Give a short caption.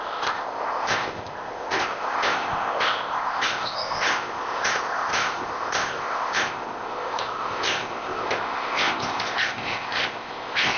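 The sliding roof of a curtainsider trailer running along its side rails as it is pulled open.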